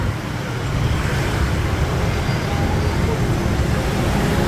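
Steady road traffic noise: a continuous low rumble of passing vehicles on a busy city street.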